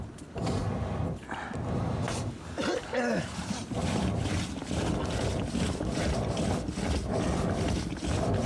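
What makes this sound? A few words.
butter churn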